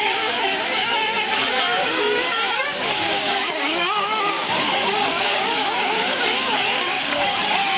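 Several nitro RC buggies' small two-stroke glow engines whining at once. Their overlapping pitches keep rising and falling as the cars rev and back off around the dirt track.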